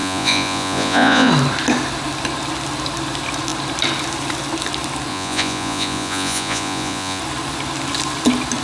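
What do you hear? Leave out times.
Steady sizzle of meat and vegetables cooking on the grill plate of an electric hot pot.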